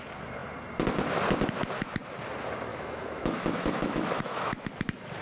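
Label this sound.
fireworks cake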